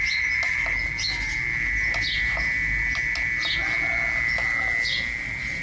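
Recorded mole cricket call played back from a smartphone as a lure sound: one steady, unbroken high trill. A few light clicks of buttons being pressed on the horn loudspeaker's panel sound over it.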